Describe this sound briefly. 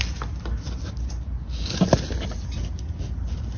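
Rustling and scraping handling noise close to the microphone as a handheld camera is moved around, with a few small knocks.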